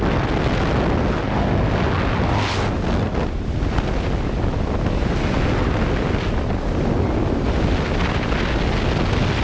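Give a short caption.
Loud, steady rush of wind over the camera microphone during a skydiver's freefall, beginning in the slipstream while hanging from the wing strut of a small high-wing plane.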